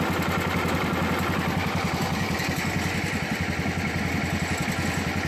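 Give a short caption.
Wheel Horse garden tractor's small engine running steadily, with a fast, even beat of firing pulses.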